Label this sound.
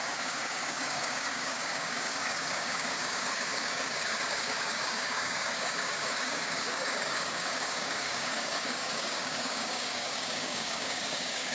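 stream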